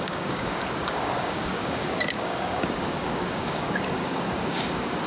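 Shallow creek water running steadily over rocks, with a few faint clicks and one sharper tick a little over two seconds in.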